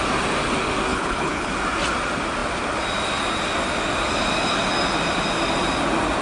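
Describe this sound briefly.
Alstom Citadis low-floor electric tram rolling past at close range on street rails: a steady rolling rumble.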